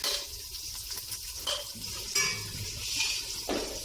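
Metal spoon stirring and scraping frying onion-tomato masala in a metal pot, over a steady sizzle, with a few sharp clinks of spoon on pot, the loudest about a quarter second and two and a half seconds in.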